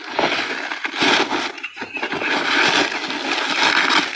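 Plastic wrapping crinkling and rustling, unevenly and faintly, as it is pulled off a cardboard carton.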